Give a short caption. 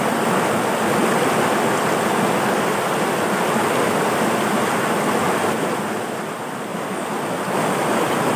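Rocky river rushing and splashing over stones and small rapids in a steady rush of water.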